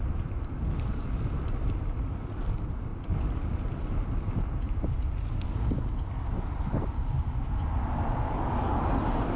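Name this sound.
wind noise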